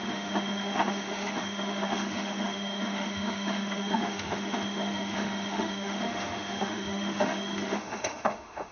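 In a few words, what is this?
washing machine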